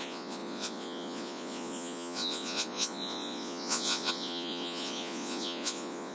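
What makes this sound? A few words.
knife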